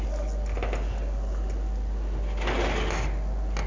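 Fingers mixing cooked rice on a plate: soft rustling and light clicks, with a longer, louder rustle about three seconds in, over a steady low hum.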